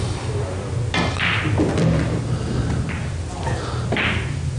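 Pool balls knocking together on the table in three sharp clacks, about a second in, at two seconds and near four seconds, over a steady low hum of the hall.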